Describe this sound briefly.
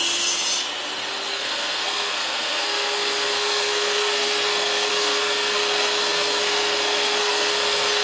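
Table saw cutting a cove, the board fed at an angle across the spinning blade so that the blade scrapes a hollow into its face: a steady loud cutting rasp over the motor's hum.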